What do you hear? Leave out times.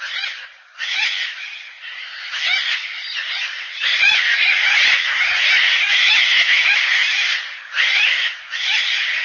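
Gang-gang cockatoo calling over and over in rough, rasping, creaky screeches, packed closely together.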